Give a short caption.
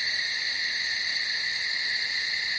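Night-time chorus of many small calling animals, a steady, unbroken high-pitched sound.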